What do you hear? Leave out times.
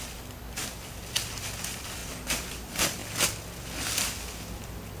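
Slow, uneven footsteps crunching in dry leaf litter.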